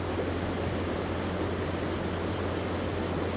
新福里, Guanshan Township - Cicadas and Stream
Cicadas sound, Traffic Sound, Stream, Very hot weather
Zoom H2n MS+ XY
Taitung County, Taiwan